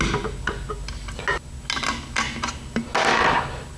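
Hobby-knife blade scraping excess resin off the seams of a fiberglass nose cone: a string of short scrapes and clicks, with a louder, longer rasp about three seconds in.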